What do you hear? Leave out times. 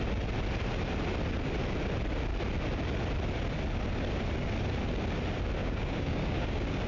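Porsche 944 at speed on a racetrack, heard from a camera mounted outside the driver's window: a loud, steady rush of wind buffeting the microphone over the engine and tyre noise, with no clear engine note standing out.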